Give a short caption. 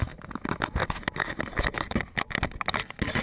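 Traxxas Slash RC truck driving over asphalt, heard from a camera mounted on the truck: a loud, dense rattle of road noise and many knocks and bumps.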